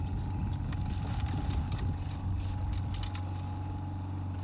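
A boat's outboard motor running steadily, with irregular sharp clattering knocks as a landing net holding a coho salmon is lifted over the side and onto the deck.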